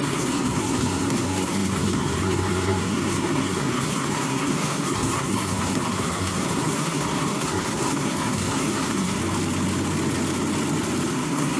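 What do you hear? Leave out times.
Kubota DC-70 combine harvester's diesel engine running steadily with a low hum while it cuts and threshes rice in a wet paddy.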